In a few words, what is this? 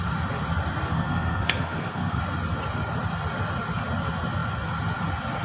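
wooden spoon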